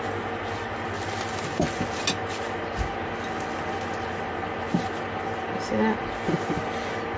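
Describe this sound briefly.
Ceramic rolling pin knocking and rolling on a wooden cutting board as corn tortilla dough is rolled out: a few sharp knocks.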